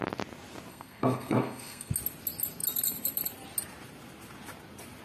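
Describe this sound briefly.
Gram flour being sifted through a steel mesh sieve over a bowl.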